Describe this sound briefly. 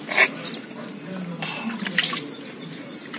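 Water splashing and dribbling in irregular handfuls as it is scooped from a small plastic bucket with cupped hands and splashed onto a face, some falling back onto the concrete.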